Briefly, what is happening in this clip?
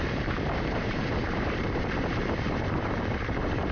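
Wind rushing over an action camera's microphone on a mountain bike at speed, with a steady rumble of tyre and road noise beneath it.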